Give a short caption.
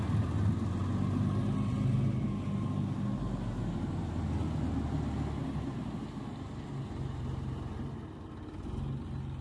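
Farm tractor's diesel engine running steadily under load as it pulls a rotavator through a flooded paddy field.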